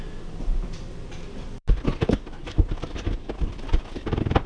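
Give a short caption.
Irregular knocks and taps of hands handling wooden kitchen base cabinets.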